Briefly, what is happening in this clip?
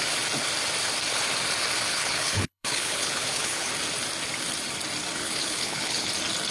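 Meat and vegetable stew simmering in a wide pan on a gas hob, a steady bubbling hiss.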